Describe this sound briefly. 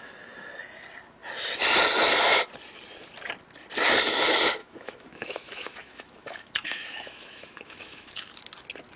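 A person eating thick udon noodles into a close microphone.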